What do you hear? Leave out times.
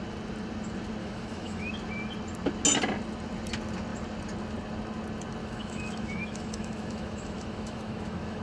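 Butter starting to melt in a hot cast-iron skillet over a charcoal grill, with faint scattered crackling. A few sharp clicks and knocks stand out over a steady low hum.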